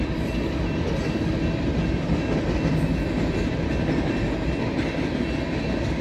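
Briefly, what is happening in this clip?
Freight train cars rolling past a grade crossing, a continuous rumble and clatter of wheels on the rails.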